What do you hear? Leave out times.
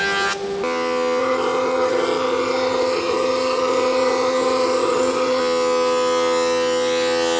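Woodworking machines running with a steady whine: first a jointer, with three short surges of cutting noise as the board is pushed over the cutterhead.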